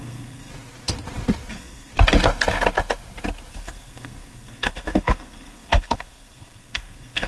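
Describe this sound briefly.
Computer keyboard typing in short bursts of keystrokes.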